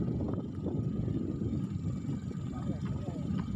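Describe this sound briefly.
Small motorcycle engine running as the bike rides along a rough dirt trail, with wind rushing over the microphone; the low rumble surges and dips throughout.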